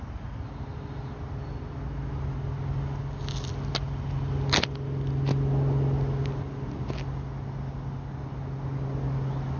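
Steady low hum of a distant motor, swelling a little partway through, with a few sharp clicks scattered over it; the loudest click comes about five seconds in.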